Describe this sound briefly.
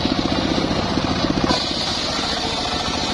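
Homemade engine-driven circular sawmill running steadily, with a higher whine that comes and goes over the steady engine note.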